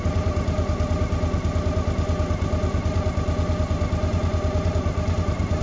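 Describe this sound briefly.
Vehicle engine idling steadily at a standstill, its pulsing exhaust picked up close by a camera mounted on the vehicle's rear.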